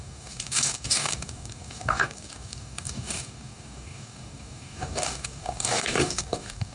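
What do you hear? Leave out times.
Glossy slime handled by hand: stretched, pulled and pressed, giving scattered sticky crackles and pops in short clusters, with a few sharp clicks.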